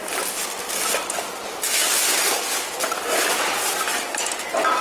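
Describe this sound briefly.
Plastic bag rustling and crinkling in irregular bursts as a hand rummages through it.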